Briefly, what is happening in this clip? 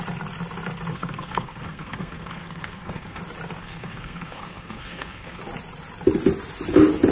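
Thick blended turmeric-and-ginger pulp pouring from a blender jug and trickling through a plastic coarse strainer into a jug, a steady wet sloshing.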